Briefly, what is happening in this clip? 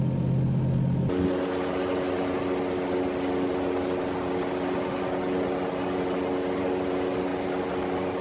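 Airboat engine and propeller running steadily and loud.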